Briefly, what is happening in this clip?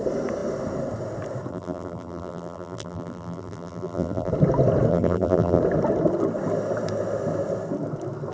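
Scuba diver breathing through a regulator underwater.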